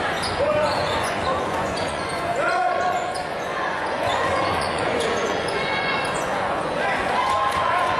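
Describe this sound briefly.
Basketball game in a gym: a ball bouncing on the hardwood court amid the voices of players and spectators, all echoing in the large hall.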